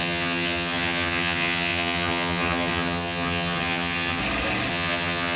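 Demolition derby car engines running loudly and steadily, under a heavy rushing noise.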